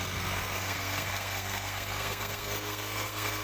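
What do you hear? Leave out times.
Honda Dream Yuga's 110 cc single-cylinder four-stroke engine idling while its carburetor is adjusted for mileage.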